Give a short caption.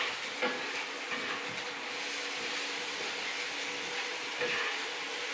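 Chopped onion frying in oil in a nonstick pan, with a wooden spatula stirring and knocking against the pan at irregular intervals over a faint steady hum.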